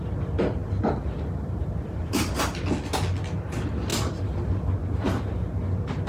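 A scattered series of light knocks and clicks, about ten, at irregular intervals over a low steady hum.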